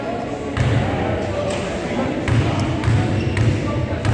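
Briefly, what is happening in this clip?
A basketball bouncing on a hardwood gym floor during play.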